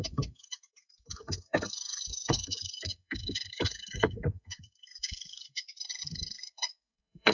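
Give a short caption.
Typing on a computer keyboard: an irregular clatter of keystrokes with short pauses between runs.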